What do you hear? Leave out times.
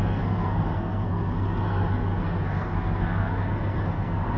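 A motor vehicle engine idling, a steady low hum that holds even throughout.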